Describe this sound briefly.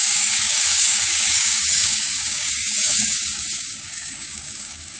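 Dosa batter sizzling loudly on a hot dosa tawa as it is poured and spread in circles with the back of a ladle. The hiss holds steady.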